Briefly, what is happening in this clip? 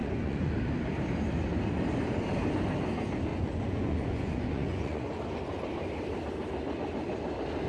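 Mixed freight train's cars rolling past at a steady speed, their steel wheels clicking over the rail joints.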